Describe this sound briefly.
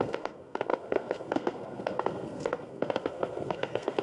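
A fireworks barrage.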